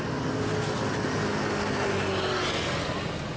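A motor vehicle passing on the street: its engine hum grows louder to a peak about two and a half seconds in, then fades as it goes by.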